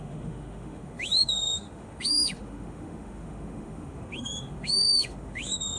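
Sheepdog handler's whistle commands to his working dog: about five short high whistles, some sliding up and held, others rising, held and dropping away. The calls are steering the dog around the sheep.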